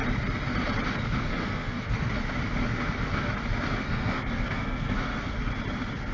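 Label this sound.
motorcycle engine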